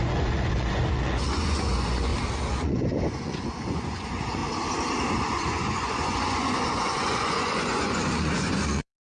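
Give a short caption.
Emergency vehicle engines running in street traffic as a police ambulance drives off and a police emergency service truck passes close by.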